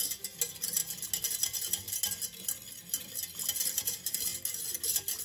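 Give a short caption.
A wire whisk stirring thin teriyaki sauce in a stainless steel saucepan, its wires rattling and scraping rapidly against the pan's metal sides.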